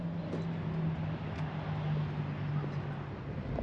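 Motorcycle engine running at a steady cruising speed, heard on board, with a steady hiss of road and wind noise. The engine note fades shortly before the end.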